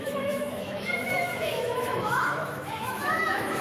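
Children and adults talking and calling out over one another, with high children's voices rising to the top about two seconds in.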